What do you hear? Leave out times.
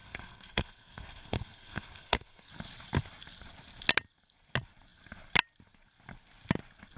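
Mountain bike riding fast over a rough gravel and dirt forest trail: the tyres rumble on the ground, with frequent sharp knocks and rattles as the bike jolts over bumps.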